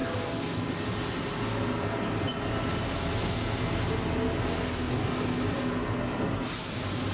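Haas VF-3 vertical machining center moving its axes, the servo-driven table traversing with a faint steady whine that starts and stops. It is half-buried under a loud, steady din of other machine tools running in the shop.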